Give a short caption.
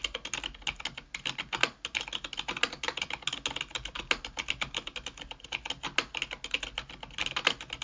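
Typing on a JetStorm mechanical keyboard with stock, unlubed Aqua Zilent 67 g silent tactile switches, an aluminium plate and GMK keycaps. Keys are pressed in fast continuous runs with a few short pauses.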